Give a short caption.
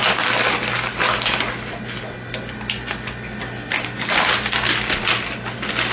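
Crinkling and irregular light clicks in several short bursts as shredded cheese is handled and sprinkled over fried taquitos on a paper plate.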